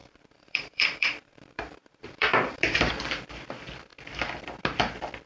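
Three sharp clicks of a garlic press and fork at a plastic bowl about half a second in, then hands mixing sliced cucumber salad in the plastic bowl: a steady rustle with many small knocks.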